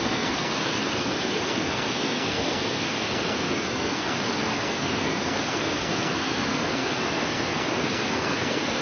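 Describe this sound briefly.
Waterfall pouring over rocks into a shallow pool: a steady, even rush of falling water.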